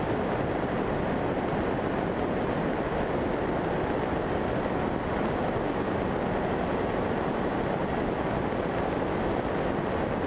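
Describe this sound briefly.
Steady rushing airflow noise on the onboard camera of a Skyshadow S800 FPV flying wing in flight. It is an even, unbroken rush with no change over the whole stretch.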